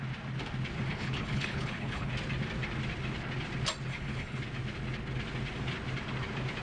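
A trawler's diesel engine running steadily, a low, even, rapid throb heard from inside the ship, with hiss over it. A single sharp knock about four seconds in.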